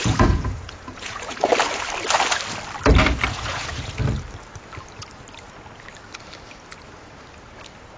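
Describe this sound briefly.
Water splashing in bursts as a hooked smallmouth bass thrashes at the surface beside a canoe.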